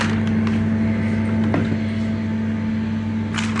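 A steady low hum with a few light clicks, about three over four seconds.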